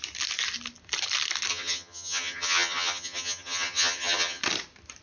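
Foil Yu-Gi-Oh! booster pack wrapper crinkling as it is opened, in a run of irregular rustling bursts that stop about five seconds in.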